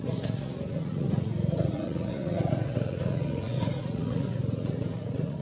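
A motor vehicle engine running steadily, a low hum that stays much the same throughout.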